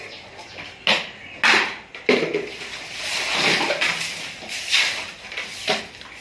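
A grass broom sweeping a concrete floor in repeated swishing strokes. Two sharp knocks a little over half a second in are the loudest sounds.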